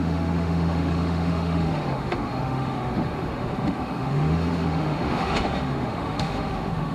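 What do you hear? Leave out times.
2002 GMC Envoy driving slowly, with steady tyre and road noise and the engine note coming up and falling back several times.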